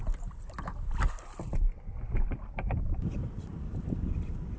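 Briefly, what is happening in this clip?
Wind and water rumbling on the microphone, with scattered knocks and splashes of water.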